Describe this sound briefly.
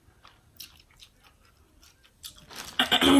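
Chewing and crunching of boiled seafood, with scattered soft clicks and smacks.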